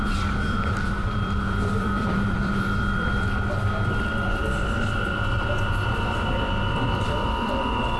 Centre Pompidou, Paris. Paris-Delhi-Bombay...
A soundwalk around the Paris-Delhi-Bombay... exhibition. Part 2
Paris, France